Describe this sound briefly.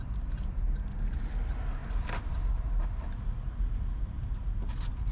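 Low, steady rumble of an electric car on the move, tyre and road noise heard inside the cabin, with scattered small clicks and rustles.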